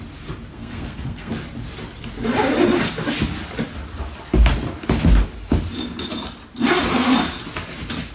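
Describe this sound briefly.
Heavy canvas tent fabric rustling and scraping in bursts as it is handled and pulled back.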